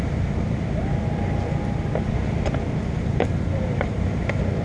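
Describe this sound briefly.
Steady low engine rumble.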